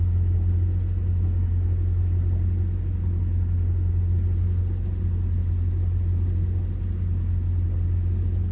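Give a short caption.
River cruiser's inboard diesel engine running steadily under way, an even deep drone heard from inside the wheelhouse.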